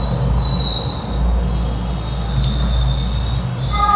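Low, steady background hum at a low level, with a faint, thin high-pitched tone that drifts slightly and fades out about a second in.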